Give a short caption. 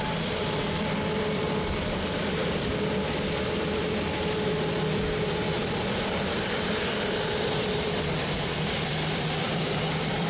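Rolls-Royce Trent XWB turbofan engines of an Airbus A350-900 at taxi power: a loud, steady jet rush with a thin whine running through it.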